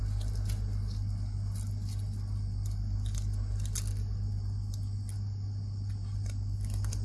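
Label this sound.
monkey eating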